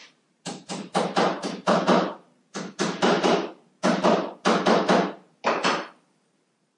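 A hammer tapping the lid down onto a metal can of Pettit Hi-Build varnish to seal it. There are about twenty quick, sharp taps in short runs with brief pauses, starting about half a second in and ending about six seconds in.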